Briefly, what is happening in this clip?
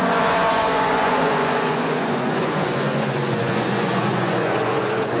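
Late model stock cars' V8 engines running at racing speed as the pack laps the track: a steady blend of several engine notes that rise and fall slightly as the cars pass.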